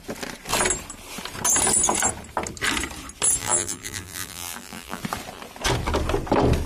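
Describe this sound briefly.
A metal chain rattling and clinking against a wooden log-hut door, with irregular wooden knocks and clunks as the door and its latch are worked and someone moves about on wooden boards.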